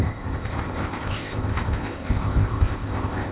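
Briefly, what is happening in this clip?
Hyundai excavator's diesel engine running steadily with a low hum.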